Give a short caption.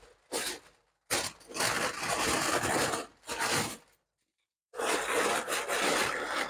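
Aluminium foil crinkling and rustling as it is spread over a cooking pot and pressed down and crimped around the rim by hand. It comes in several stretches separated by brief silences.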